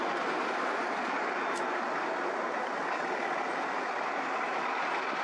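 Toyota HiAce van driving past and away along the road, its tyre and engine noise slowly fading. Two faint clicks about one and a half and two and a half seconds in.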